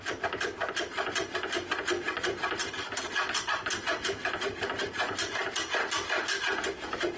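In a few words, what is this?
spokeshave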